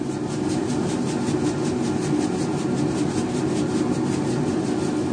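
Air fryer fan humming steadily while it preheats, with a quick, even rhythm of scratchy strokes, about seven a second, as salt is dispensed over a plate of raw eggs. The strokes stop near the end.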